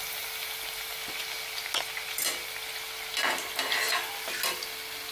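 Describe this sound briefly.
Hot oil sizzling steadily in a kadai as pumpkin fritters are deep-fried on a low flame, with a wire-mesh spider strainer clicking and tapping against the pan several times as the fritters are lifted out.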